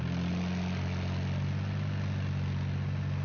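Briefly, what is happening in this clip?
BVP-1 infantry fighting vehicle's UTD-20 six-cylinder diesel engine running under way, heard from on top of the hull.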